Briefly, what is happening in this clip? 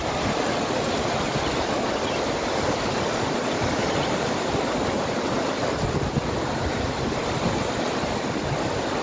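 Steady rushing and churning of a muddy river in flood, its fast brown water tumbling over submerged bushes and shallows.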